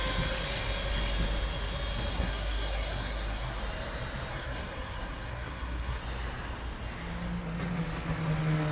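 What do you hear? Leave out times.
Electric trams running on street track: rolling noise.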